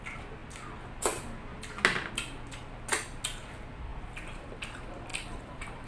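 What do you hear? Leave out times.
Close-miked mouth sounds of a person eating chicken liver adobo and rice by hand: wet chewing, lip smacks and finger sucking. They come as an irregular run of sharp clicks, with a louder smack now and then.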